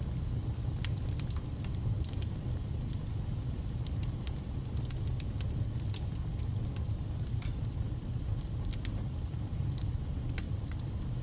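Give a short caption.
Wood fire burning in a fireplace: a steady low rumble with frequent sharp crackles and spits from the burning logs.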